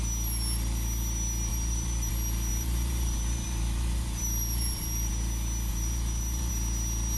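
Handheld rotary tool running steadily with a high-pitched whine over a low hum, the whine dipping slightly in pitch twice as the bit bears on the wood while burnishing carved fish scales on a wooden slingshot grip.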